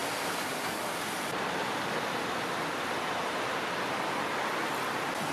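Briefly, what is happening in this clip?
Steady, even rushing noise, with no voices.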